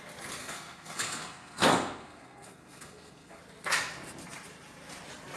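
Plastic casing of a split AC indoor unit knocking twice, about two seconds apart, the first the louder, as it is pushed into place on its wall mounting.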